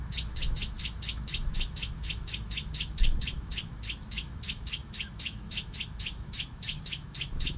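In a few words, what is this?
bird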